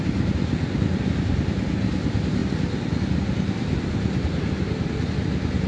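Steady low rushing of a shallow stream flowing over rocks.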